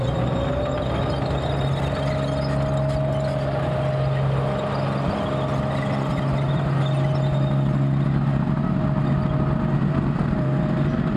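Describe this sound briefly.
A military vehicle's engine running loudly and steadily under a high whine.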